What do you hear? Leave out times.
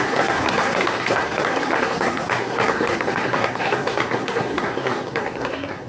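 Audience applause, many hands clapping.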